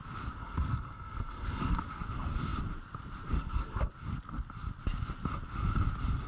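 Footsteps shuffling and crunching through deep, dry fallen leaves as the handler walks at a steady pace, with wind buffeting the microphone. A sharp knock about three and a half seconds in, with a smaller one just under half a second in.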